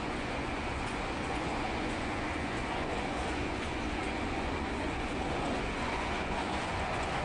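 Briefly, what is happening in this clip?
Passenger train running, heard from inside the carriage: a steady, deep rumble of wheels on the track with an even running noise over it.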